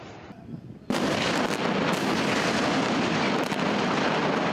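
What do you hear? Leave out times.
Rocket fire and airstrike explosions.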